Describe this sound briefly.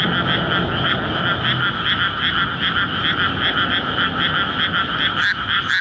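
Dense breeding chorus of many frogs calling together in a flooded rice paddy: countless rapid, overlapping pulsed calls merging into one continuous high rattle.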